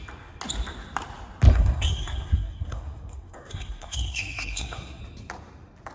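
Table tennis rally: the ball clicks off paddles and the table in quick succession, with short squeaks of shoes on the court floor and a heavy thud about one and a half seconds in, echoing in a large hall. The clicks stop near the end as the rally ends.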